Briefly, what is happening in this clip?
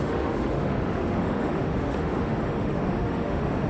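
Steady rushing noise of an FPV model plane in flight, picked up by its onboard camera microphone: wind and the electric motor as one even noise, with no clear motor whine.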